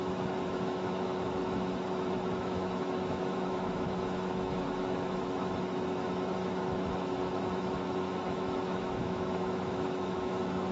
Soundscapes > Indoors
A recording of a fan heater under a desk in an office.
Air-conditioner, Appliance, compressor, Fan, Heater, Office